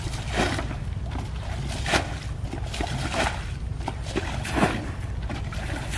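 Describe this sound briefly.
A plastic bucket scooping water from a shallow muddy pool and flinging it out, bailing.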